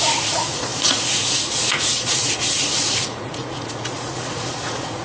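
A hand rubbing over the back of a sheet of paper laid on a gel printing plate: a dry, hissing rub in repeated strokes that stops about two and a half seconds in.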